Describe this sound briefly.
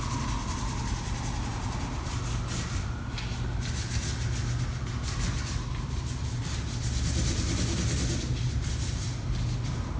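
Felt-tip marker rubbing and scratching on paper as a drawing is coloured in, stroke after stroke, over a steady low hum.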